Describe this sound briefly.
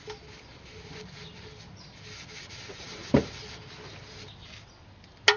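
Hands working at a steel oil pan's drain plug.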